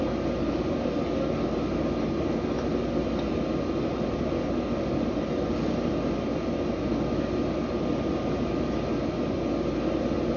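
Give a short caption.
Steady hum and hiss inside a standing JR Kyushu Kashii Line BEC819 battery train, its onboard equipment running while it waits at a platform, with a thin steady high whine over the hum.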